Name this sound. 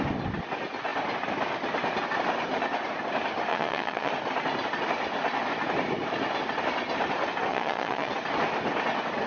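diesel train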